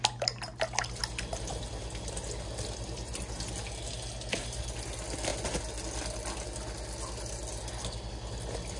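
A fork clicking quickly against a bowl as eggs are whisked, giving way about half a second in to a kitchen faucet running steadily into a stainless steel sink as fish fillets are rinsed under the stream.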